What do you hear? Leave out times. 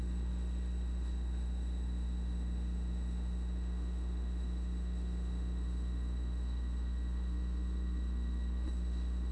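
Steady low electrical hum with a thin, constant high-pitched whine above it. A few very faint ticks come through it.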